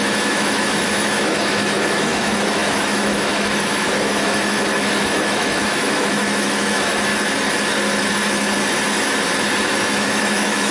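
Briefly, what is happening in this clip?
CNC roll turning lathe cutting grooves into a steel roll: a steady machine drone with a low hum and a high whine.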